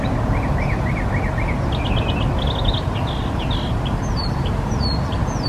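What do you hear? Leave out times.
Small birds chirping and singing.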